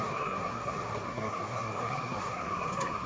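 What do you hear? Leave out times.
Propane roofing torch burning steadily, its flame held close over icy pavers.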